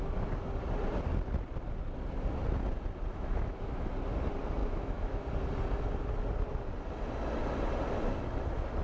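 Triumph Tiger Explorer 1200 motorcycle riding at road speed, its inline three-cylinder engine running steadily under heavy wind noise on the microphone.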